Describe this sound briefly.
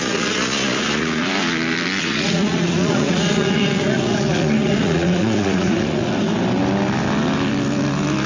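Several 85cc two-stroke motocross bikes racing on a dirt track, their engines revving up and down over and over as the riders work the throttle.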